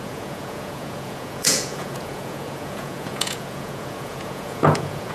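Three sharp clicks of small metal hand tools, pliers and an alligator clip, being handled on a tabletop: the loudest about one and a half seconds in, a faint one in the middle, and a heavier click with a dull knock near the end.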